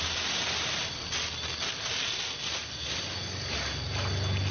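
Tap water running into a steel sink full of cassava leaves, with a hand swishing and rustling the wet leaves as they are washed. A low steady hum joins near the end.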